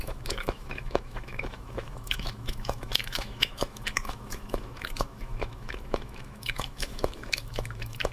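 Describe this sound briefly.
Eating raw drunken shrimp: shells crackling as fingers peel them, with biting and chewing of the shrimp. It comes as a dense, continuous run of small crunches and clicks.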